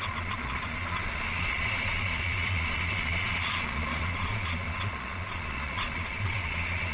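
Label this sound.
wind noise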